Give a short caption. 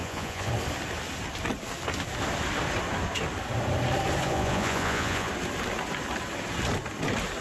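A 2003 Toyota 4Runner's V8 engine driving through a tall-grass field, with a dense rushing and crackling of weeds flattened against the truck and tyres.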